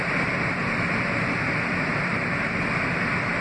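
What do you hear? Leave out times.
Kawasaki R160B subway train with Siemens propulsion running at steady speed, heard from inside the car. A constant rush of wheel-on-rail and air noise with a faint steady hum underneath.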